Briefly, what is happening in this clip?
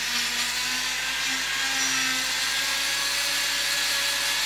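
Flexible-shaft rotary carving tool spinning up with a rising whine and grinding into the wooden carving.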